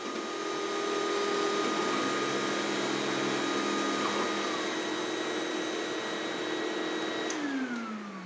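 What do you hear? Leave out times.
ShopBot Desktop CNC router cutting out a walnut plaque, its spindle running steadily with the dust-collection vacuum drawing through the dust shoe.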